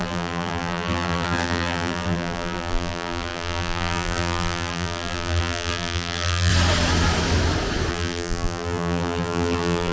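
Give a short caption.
Street traffic: vehicle engines and tyres running by in a steady low rumble.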